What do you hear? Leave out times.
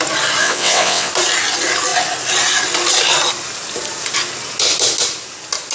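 Metal ladle stirring thick rice kheer in a metal pot: a soft scraping swish with occasional light clicks against the pot.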